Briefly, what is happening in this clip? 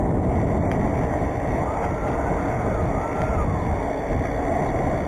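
BMX bike rolling over concrete sidewalk and path, a continuous tyre and road rumble with wind on the handlebar camera's microphone.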